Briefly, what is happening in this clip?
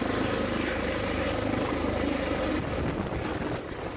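An Airbus H145 rescue helicopter's turbines and rotor running at flight speed on the ground, with a steady hum.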